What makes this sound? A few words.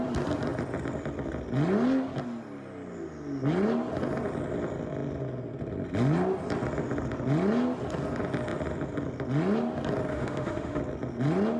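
car exhaust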